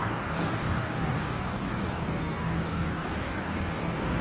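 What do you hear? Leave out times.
Road traffic on a city avenue: cars passing one after another, their engine and tyre noise swelling and fading several times over a steady low hum.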